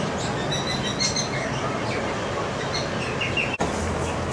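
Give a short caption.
Small birds chirping in short, quick repeated notes over a steady background hiss.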